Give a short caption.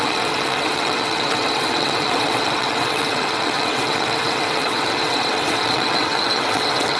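Mendel Max 2.0 3D printer running mid-print: a low, steady whirring hum from its fans and stepper motors.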